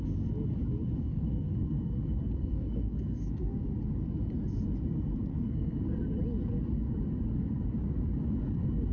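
Cabin noise inside a Southwest Boeing 737 airliner descending on approach: a loud, steady, low rumble of engines and airflow.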